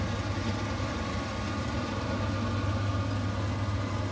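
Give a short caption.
Combine harvester's diesel engine running steadily at an even speed, a continuous low hum.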